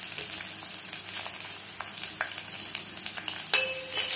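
Chopped onions sizzling in hot oil with dried red chillies and tempering seeds in a stainless steel pot, the start of a tadka. About three and a half seconds in, the pot is stirred and the sizzling grows louder, with metal on the steel ringing.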